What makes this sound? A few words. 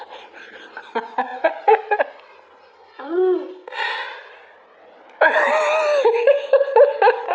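laughter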